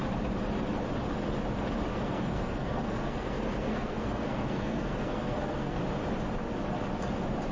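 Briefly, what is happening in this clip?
Steady engine drone and road noise inside a bus cab cruising at highway speed.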